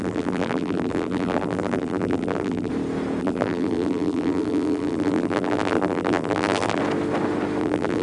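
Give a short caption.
Motorcycle engine running at cruising speed, with wind buffeting the microphone.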